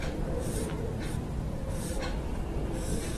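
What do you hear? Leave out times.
Marker pen drawing lines on a whiteboard: five or six short strokes of the felt tip rubbing across the board, with brief pauses between them.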